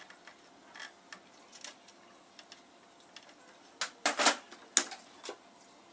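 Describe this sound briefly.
Clicks and knocks of tools and parts being handled on a metal table.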